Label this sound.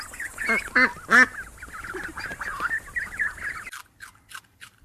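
ducks, rabbits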